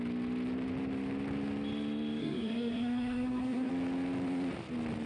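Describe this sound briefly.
Modified Bajaj Pulsar RS200 engine with a loud aftermarket exhaust, pulling hard in gear with its note climbing slowly in pitch.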